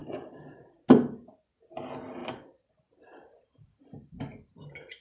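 Soft, short scratching of a pencil tracing around a metal electrical box held against drywall, with a sharp tap about a second in.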